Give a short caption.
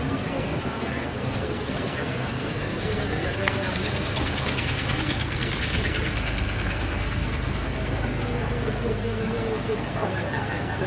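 Motorcade vehicles driving slowly past, engines running with a low steady hum.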